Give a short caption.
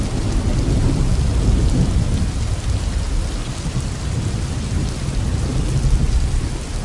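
Steady rain with thunder rolling through it.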